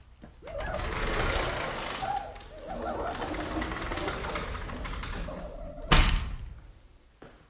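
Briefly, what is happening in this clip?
An aluminium-framed glass sliding door rumbling along its track.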